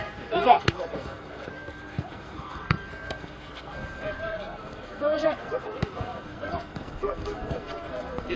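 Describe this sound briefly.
Football being kicked on an artificial-turf pitch: a few sharp thuds.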